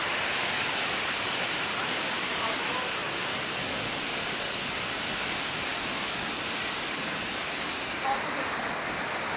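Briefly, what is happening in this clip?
Fast mountain stream rushing over rocks.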